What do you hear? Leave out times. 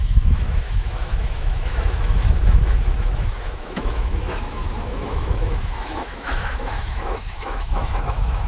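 High-pressure washer jet hissing steadily as it sprays the steel chassis and underside of a truck, water spattering off the metal.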